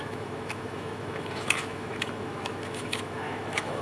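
Cutlery clicking lightly against a food container while someone eats, about six short sharp clicks, the loudest about one and a half seconds in, over a faint steady hum.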